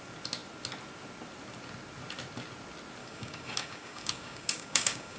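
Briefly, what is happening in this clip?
Small plastic pony beads clicking against each other and the tabletop as they are handled and threaded onto string.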